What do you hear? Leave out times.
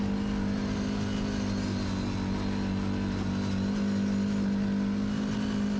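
CFMoto CForce 450L ATV's single-cylinder engine running while riding at a steady pace.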